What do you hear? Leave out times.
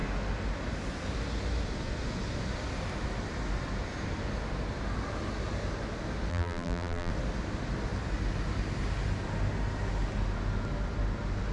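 Steady low rumble and hiss of background noise in a large open hall.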